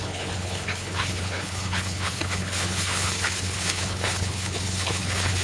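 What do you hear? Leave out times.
Setter puppy moving through dry grass: scattered rustles and footfalls over a steady low hum.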